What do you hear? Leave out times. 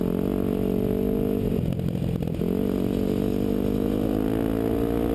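Dirt bike engine running close up at a fairly steady speed as the bike is ridden.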